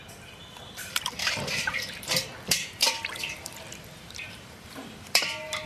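Water splashing and dripping as a raw cow eyeball is rinsed and worked by hand in a metal basin of water, busiest in the middle. A few sharp clicks of the knife against the metal basin ring briefly, the loudest near the end.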